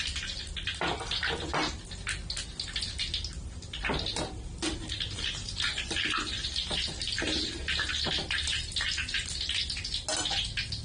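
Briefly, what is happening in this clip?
Hot oil in a wok sizzling and crackling around egg-coated potato fritters as they deep-fry, with frequent popping of the oil and a few louder sharp pops.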